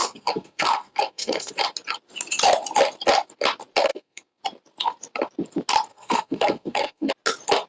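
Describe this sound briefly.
Close-miked crunching of brittle slate chips bitten and chewed.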